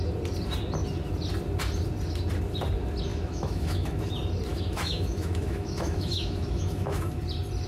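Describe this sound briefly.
Garden ambience: birds chirping over a steady low background hum, with scattered short clicks and light knocks.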